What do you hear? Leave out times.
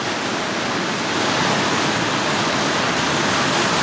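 Ocean surf.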